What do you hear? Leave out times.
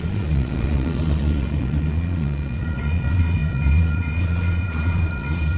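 A Union Pacific double-stack container train rolls past close by with a steady rumble of wheels on rail.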